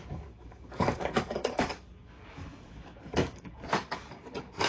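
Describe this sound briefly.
Clicks, clacks and rattles of a DeWalt hard plastic mechanics tool case being handled and opened, in several quick clusters, with sliding and rubbing sounds between them.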